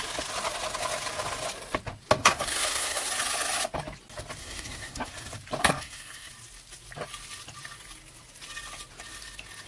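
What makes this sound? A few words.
pouring liquid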